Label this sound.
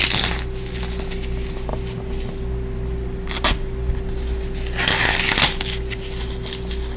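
floral foam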